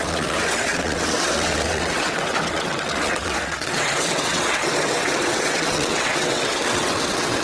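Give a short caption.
Skateboard wheels rolling over brick paving, a steady rumbling roar.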